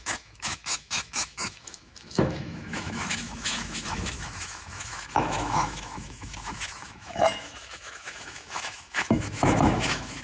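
An aerosol spray can with a straw nozzle gives about eight quick spurts, roughly four a second, onto a paper towel. Then the towel rubs over the steel axe head, with a few sharp knocks from the heavy chain links and axe head being handled on the board, the loudest cluster near the end.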